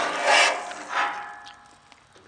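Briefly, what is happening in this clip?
A metal spatula scraping across the steel top of a flat-top griddle, scooping up fried rice.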